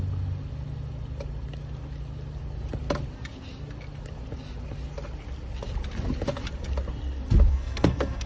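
Suzuki Jimny's engine running steadily at low speed, heard from inside the cabin. From about two-thirds of the way through come knocks and thumps as the vehicle jolts over the stony riverbed, the loudest a heavy thud near the end.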